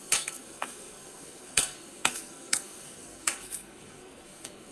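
Metal spoon clinking and scraping against a stainless steel plate while stirring a dry, crumbly coconut and sesame filling, with several sharp clinks at irregular intervals.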